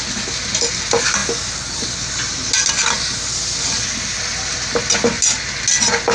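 A flat metal spatula scrapes and knocks against the inside of a large metal stockpot while stirring chicken pieces sautéing with garlic, ginger, onion and tomato, over a steady sizzle. The scrapes come in quick clusters of strokes, busiest in the second half.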